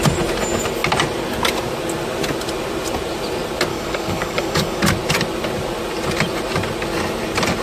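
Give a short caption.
Irregular small clicks and ticks of a screwdriver and plastic dashboard trim as screws are driven into the climate-control panel surround, over a faint steady hum.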